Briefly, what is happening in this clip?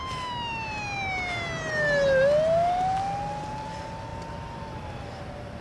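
An emergency vehicle's wailing siren, its pitch sweeping slowly up and down in long cycles.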